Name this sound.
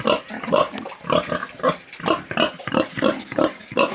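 pig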